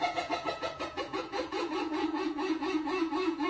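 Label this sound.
electric fan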